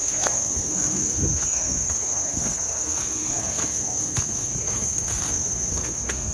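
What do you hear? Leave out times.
Insects chirping in a steady high-pitched chorus, with footsteps crunching on leaf litter and grass along a trail.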